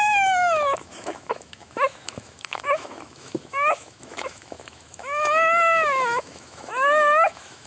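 Newborn puppies crying: a string of about seven high whining cries that rise and fall in pitch, some short squeaks and some drawn out, the longest about a second and a half.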